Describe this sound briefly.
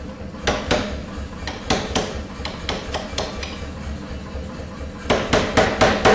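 Anyang pneumatic power hammer's ram striking a hand-held top tool on a hot steel knife blank: a few light single blows.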